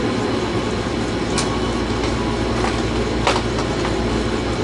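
Small sharp clicks of a lavalier microphone and its cable being unwrapped and handled, two of them, the louder about three and a half seconds in, over a steady background hum.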